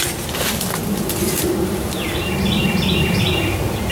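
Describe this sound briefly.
Rustling, snapping and scraping in woodland undergrowth, a run of sharp cracks and clicks, with a few short high bird chirps in the quieter middle.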